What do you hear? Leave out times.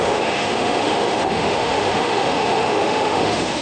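Oxy-fuel gas torch burning with a steady hissing rush, its flame heating the steel steering arm of a Ford drop-axle spindle so the arm can be bent.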